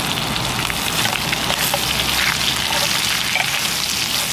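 Trout frying in foaming oil in a small camp frying pan, sizzling steadily with many small pops and crackles. A utensil is worked through the pan.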